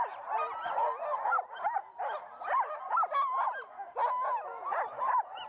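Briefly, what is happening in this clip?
A team of sled dogs in harness barking, yipping and howling all at once, a continuous chorus of many overlapping calls: the excited clamour of dogs straining to go before a sled launch.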